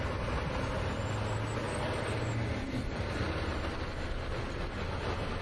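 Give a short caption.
A heavy vehicle's engine running steadily, its low hum swelling and easing several times.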